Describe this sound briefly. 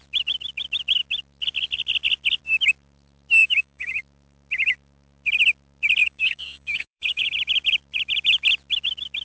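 A small bird singing: bursts of fast, high trills and short chirps with brief pauses between them, over a faint steady low hum.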